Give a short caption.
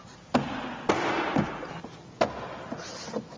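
Plastic interior trim panel of a Jeep Wrangler JL tailgate being pressed and knocked back into place by hand: about nine sharp snaps and knocks at uneven intervals as its push-in clips seat.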